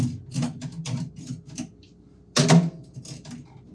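Rapid, irregular clicking and clattering of faucet parts and supply hoses being handled down in a stainless steel kitchen sink during a faucet install, with one louder knock about two and a half seconds in.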